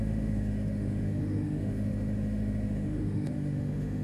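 Engine idling, a steady low hum with a few held tones.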